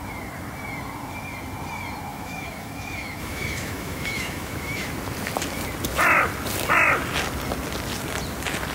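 A crow cawing twice, a second apart, about five and a half and six and a half seconds in, over faint outdoor quiet. Footsteps on gravel start near the end.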